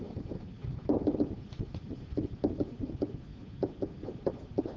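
Pen tapping and knocking on an interactive whiteboard while writing: a run of short, irregular light taps, several a second with gaps.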